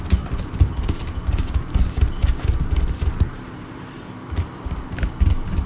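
Kneadable eraser rubbed quickly back and forth over drawing paper on a drawing board. It makes rapid, uneven low thumps and scrapes, with a short pause a little after halfway.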